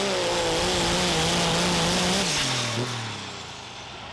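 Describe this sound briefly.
Diesel pickup truck under full throttle pulling a sled: the engine holds a steady note that wavers in pitch.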